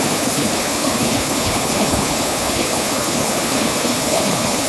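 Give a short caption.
Steady rushing of a waterfall plunging into a pool.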